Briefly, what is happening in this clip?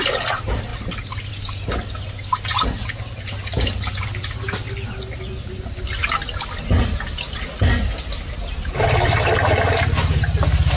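Water splashing and running in bursts, with scattered knocks and clatter.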